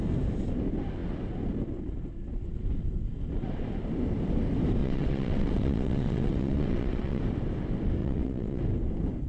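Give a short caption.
Airflow buffeting an action camera's microphone in paraglider flight: a loud, gusting low rumble that rises and falls, easing briefly a few times.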